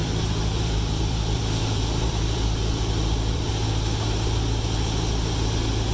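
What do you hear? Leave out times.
Cessna 172 Skyhawk's piston engine and propeller droning steadily in flight, heard inside the cabin, with an unchanging low pitch.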